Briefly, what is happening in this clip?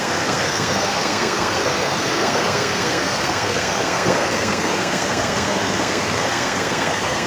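Heavy rain pouring onto wet paving, a steady hiss of falling water.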